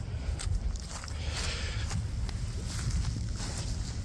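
Footsteps on dry grass, a few faint scuffs over a steady low rumble.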